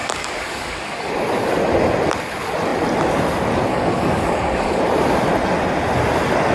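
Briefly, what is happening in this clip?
Steady rush of sea waves and wind at the shore.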